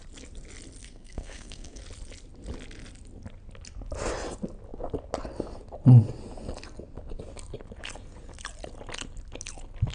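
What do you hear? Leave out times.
Close-miked chewing of a mouthful of spiced basmati rice and mutton keema, eaten by hand: a run of short wet clicks and smacks from the mouth.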